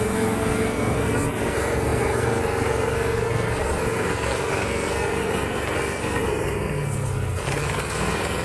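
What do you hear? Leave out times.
A six-wheeled off-road trial truck's engine working hard in mud and sand. It holds a fairly steady note.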